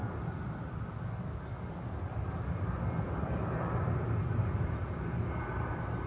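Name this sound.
engine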